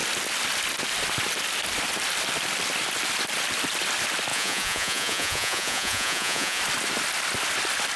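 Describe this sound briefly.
Steady rushing of running water, growing steadily louder.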